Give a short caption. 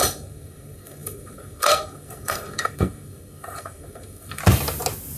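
Hard plastic clicks, taps and light rubbing as a Bandai DX Zero-Two Driver toy belt is handled and turned over in the hands: irregular scattered clicks, with a few brief scraping stretches.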